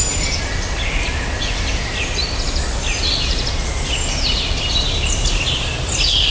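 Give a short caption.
Bushland ambience: many small birds chirp and call throughout over a low steady rumble. Three louder rushes of noise come through.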